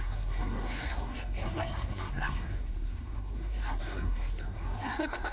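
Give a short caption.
Many passengers chattering at once inside a bus, over the low, steady rumble of the bus's engine.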